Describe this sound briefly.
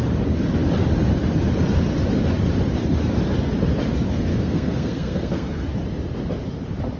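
Freight train of tank wagons rolling past: a steady, loud rumble of wheels on the rails.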